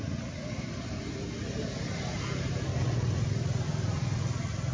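Steady low rumble like a motor vehicle's engine running, growing louder about three seconds in.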